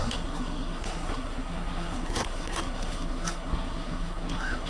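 Mercedes-Benz Citaro G C2 articulated bus idling at a stop: a steady low engine hum, with a thump at the start and a few sharp clicks and knocks over it.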